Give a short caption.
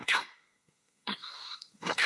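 A cat giving short, harsh bark-like calls.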